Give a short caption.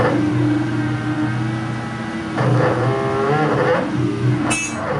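NEMA 34 stepper motors driven by a TB6560 driver board while running a G-code toolpath, whining in tones that glide up and down in pitch as the motors speed up and slow down, with some sputtering.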